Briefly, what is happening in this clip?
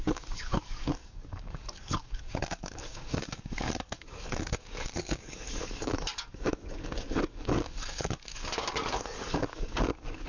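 A thin sheet of clear ice being bitten and chewed close to a microphone: a dense, unbroken run of crisp crunches and cracks.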